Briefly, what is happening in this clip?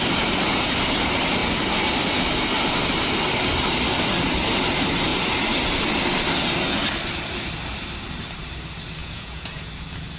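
Loaded container freight train's wagons rolling past on the rails with a steady, loud wheel-and-rail noise.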